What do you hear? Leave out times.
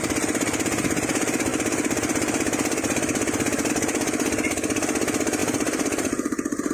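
The engine of a site concrete mixer with a hoisted loading hopper, running steadily.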